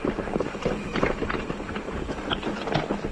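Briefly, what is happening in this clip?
Electric mountain bike clattering down a rocky track: a continuous run of irregular knocks and rattles as the tyres hit stones and the bike's parts rattle, over a low rumble.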